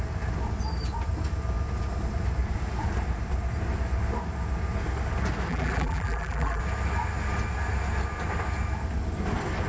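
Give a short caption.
Cab of an EMD GT36HCW diesel-electric locomotive under way: the two-stroke diesel engine runs with a steady low drone over the rumble of wheels on rail.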